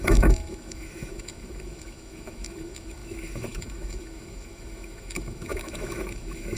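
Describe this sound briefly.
Sea water slapping and splashing against a plastic fishing kayak's hull.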